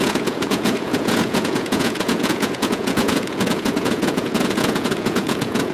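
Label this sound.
mortar fireworks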